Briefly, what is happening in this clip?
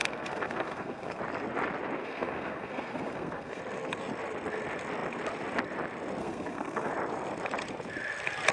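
Cyclocross bike ridden hard over rough ground: continuous tyre noise with the frame and parts rattling and knocking over bumps.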